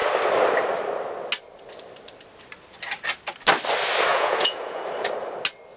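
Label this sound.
rifle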